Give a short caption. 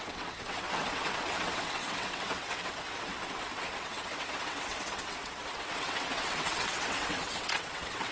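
A sharp knife slicing and rustling a sheet of printed paper, with two longer hissing cuts through the sheet, over a steady hiss.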